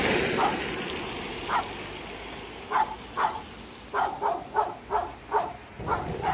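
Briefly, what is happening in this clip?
Dog barking repeatedly in short, sharp barks.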